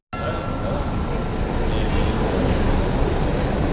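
Town street traffic noise, a steady wash of passing vehicles, coming in abruptly after a brief moment of silence near the start.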